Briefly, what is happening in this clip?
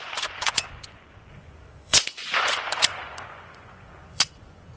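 Suppressed Henry lever-action .22 Magnum rifle firing.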